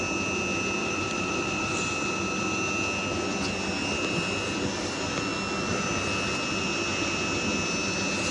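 ScotRail Class 334 electric multiple unit standing at the platform: a steady hum with a constant high whine that stays at one pitch.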